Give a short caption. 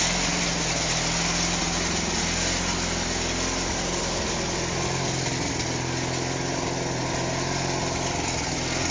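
18 hp twin-cylinder engine of an LT1650 riding lawn tractor running steadily just after a cold start, with the mower blades not yet engaged.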